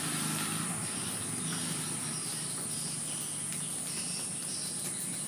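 Steady, high-pitched, unbroken drone of a chorus of insects.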